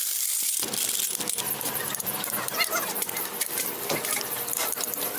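Rapid metallic clinks and clicks of hand tools at a car wheel: a hydraulic floor jack's handle being pumped, then a wrench working the wheel nuts.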